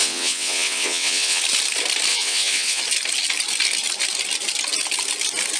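Industrial shaft shredder tearing up a desktop computer's sheet-steel case and power supply: a dense, continuous metallic crunching and clattering of many small sharp cracks as the cutter discs shear the metal.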